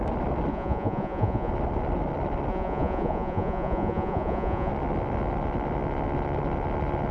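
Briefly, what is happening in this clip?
Honda RS150R's single-cylinder four-stroke engine running hard and steady at about 8,000 to 8,700 rpm at highway speed, mixed with wind rush on the microphone.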